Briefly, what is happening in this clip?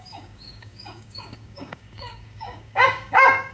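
Shaggy white dog barking.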